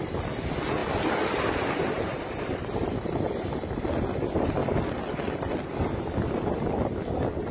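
Surf washing onto a sandy beach with wind buffeting the microphone: a steady rushing noise that swells now and then.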